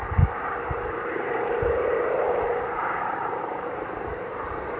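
Police helicopter circling overhead: a steady drone with a held tone that swells a little in the middle. A few low thuds come near the start.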